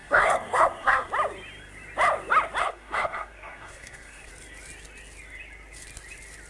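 Dogs barking in two quick runs of short barks, about four barks each, stopping about three and a half seconds in.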